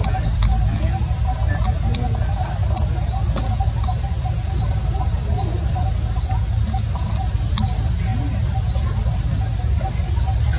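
Insects buzzing outdoors: a steady high drone with a short rising chirp repeating a little more than once a second, over a low rumble. A single sharp click sounds about seven seconds in.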